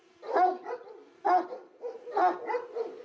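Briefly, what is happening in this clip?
Kangal shepherd dog barking repeatedly at a drone overhead.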